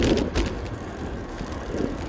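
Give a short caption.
Bicycle rolling along a paved road.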